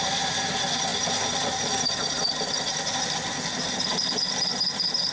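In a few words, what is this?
lathe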